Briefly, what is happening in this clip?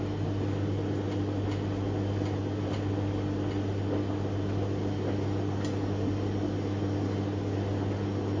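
Samsung Eco Bubble front-loading washing machine running a wash, its drum turning the load with a steady motor hum.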